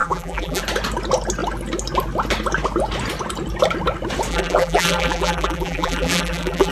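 Air blown through a drinking straw into water in a cup, bubbling in quick, irregular gurgles and pops: a straw-in-water vocal relaxation exercise.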